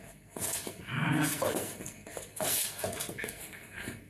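A dog vocalizing in a small room, with several sharp knocks and scuffles in between.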